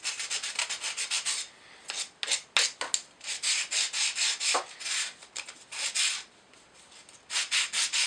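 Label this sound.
wood sanding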